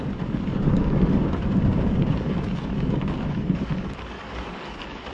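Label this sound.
thunder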